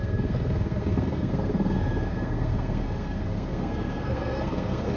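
Helicopter rotor and engine running steadily, heard from inside the cabin as it comes in to land, with a thin steady whine above the low rotor rumble.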